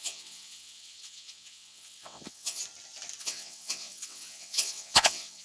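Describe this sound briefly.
Metal spatula scraping and knocking against a metal kadai as chopped onion and garlic are stirred and fried in oil, over a light sizzle. The clicks and scrapes come irregularly.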